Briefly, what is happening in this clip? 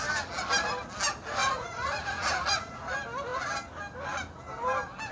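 A large flock of geese honking as it flies overhead, many calls overlapping in a continuous chorus.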